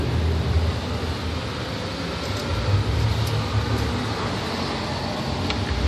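A steady low rumble, with a couple of faint clicks from small metal parts being handled on a transmission valve body.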